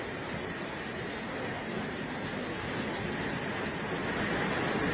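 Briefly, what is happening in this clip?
Super typhoon wind and heavy rain making a dense, steady rushing noise.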